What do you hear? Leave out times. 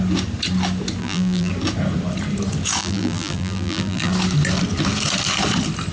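Close-up crunching and chewing of a raw green vegetable.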